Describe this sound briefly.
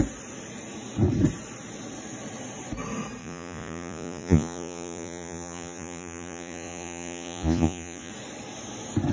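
Prolux Tritan canister vacuum cleaner running with a steady hiss, with about a dozen short, dull thumps at irregular intervals.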